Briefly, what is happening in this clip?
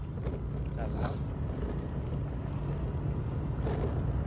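Motorbike engine running steadily while riding, with wind rushing over the microphone.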